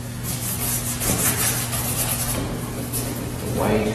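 Paintbrush scratching in a quick run of short strokes, over a low steady hum.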